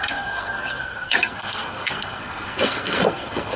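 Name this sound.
rooster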